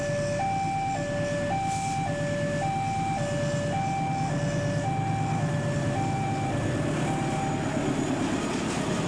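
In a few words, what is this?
freight train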